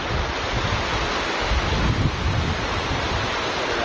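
Muddy floodwater rushing across a flooded wash, a steady broad rushing noise, with wind buffeting the microphone as a low rumble in the middle.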